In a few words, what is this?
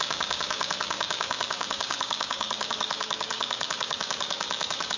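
treatment device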